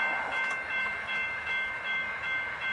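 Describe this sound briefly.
Freight train passing.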